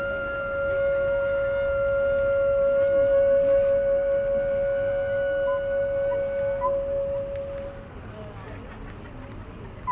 no number, Rue Hector Berlioz, Grenoble, Francia - Audience influencing sonic materials
Recording during Itinérances Sonores #1
Auvergne-Rhône-Alpes, France métropolitaine, France, October 2020